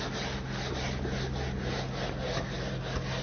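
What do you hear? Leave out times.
Wooden-backed whiteboard duster rubbing back and forth across a whiteboard, wiping off marker writing in quick repeated strokes.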